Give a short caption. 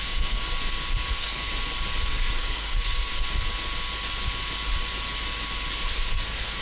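Computer mouse clicking, a dozen or so short irregular clicks as on-screen objects are selected and dragged, over a steady hiss and faint hum.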